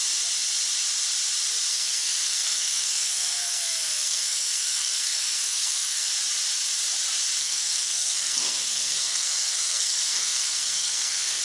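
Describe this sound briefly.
Victorian Railways R-class steam locomotive R707 venting steam.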